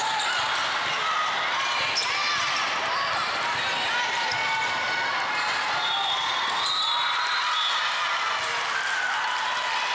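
Busy indoor volleyball court during a rally: many voices of players and spectators, with sneakers squeaking on the court surface and a few sharp ball hits. The whole din is steady, with no pauses.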